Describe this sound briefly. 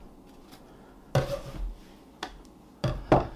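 Metal bench scraper scraping apple chunks across a wooden table and tipping them into a foil loaf pan: a run of scrapes and sharp knocks.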